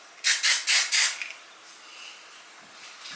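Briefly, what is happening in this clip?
Aerosol can of Nexxus maximum-hold hairspray spraying onto hair.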